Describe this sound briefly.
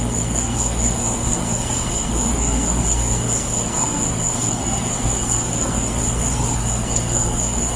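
Insects trilling steadily in a high, continuous pulsing chorus over a faint low hum.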